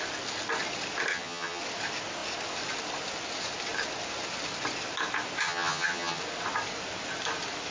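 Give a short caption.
Light, irregular metal clicks and taps from a knock-down furniture cam connector being fitted by hand: the steel connector bolt fingered into its hole and the cam housing turned with a screwdriver.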